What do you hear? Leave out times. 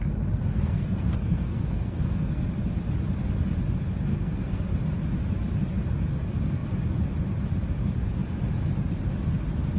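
Jet airliner heard from inside the cabin on final approach.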